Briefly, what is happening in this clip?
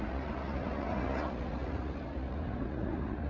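Airplane engine noise from a distant aircraft in flight, a steady rumbling drone as it flies away.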